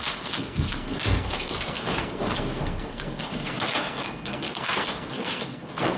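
A football trading card pack being torn open and its cards handled and slid between fingers: irregular rustles and light clicks of paper and wrapper.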